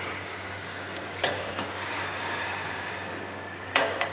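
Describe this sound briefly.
Metal clinks and knocks of tools and steel parts while a ladle friction brake's spring, nut and shaft are worked on.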